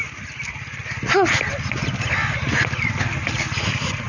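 Motorcycle engine running at low speed with a steady low hum, and one short call about one and a half seconds in.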